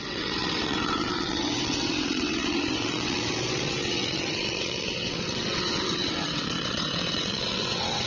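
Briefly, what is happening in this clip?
Two-stroke chainsaw cutting through a mahogany log. The engine note rises and falls over and over as it takes load in the wood and is throttled.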